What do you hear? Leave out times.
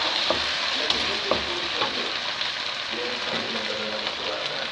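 Meat pieces sizzling in hot oil in a nonstick wok, stirred with a wooden spatula that clicks and scrapes against the pan.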